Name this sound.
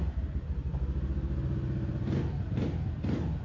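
scooter engine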